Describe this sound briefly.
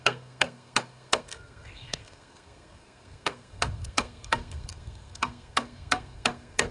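Chisel struck with a mallet, chopping into a chestnut beam to cut a kanawa tsugi scarf joint.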